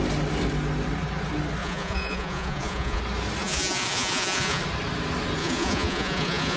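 Vertical granule packing machine running with a steady hum, and a loud hiss of about a second some three and a half seconds in.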